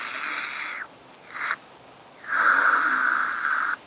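A comic breathy sucking noise, made to pass for a vacuum cleaner's suction. It comes in three draws: a softer one about a second long, a brief one, then a longer, louder one near the end.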